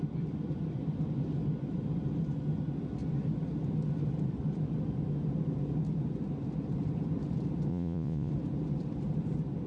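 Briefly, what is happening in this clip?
Airbus A321 cabin noise in flight, heard from a window seat: a steady, even low rumble of engines and airflow.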